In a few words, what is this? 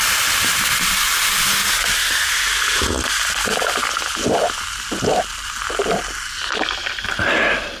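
eating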